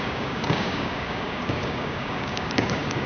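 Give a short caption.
A volleyball being hit and bouncing on a hardwood gym floor: about ten sharp smacks.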